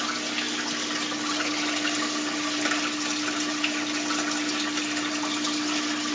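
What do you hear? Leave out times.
Saltwater aquarium running: steady trickling and splashing of circulating water with a constant low hum underneath.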